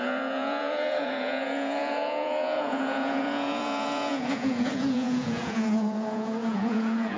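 Škoda Fabia S2000 rally car's four-cylinder engine at full throttle, its pitch climbing through two quick upshifts. About two-thirds of the way in the note drops sharply as the car comes off the throttle and passes close by, running lower and unsteady after that.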